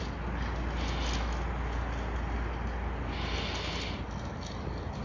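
Electric pedestal fan running, faint: a steady low hum under a soft hiss of air, with a few soft rustles.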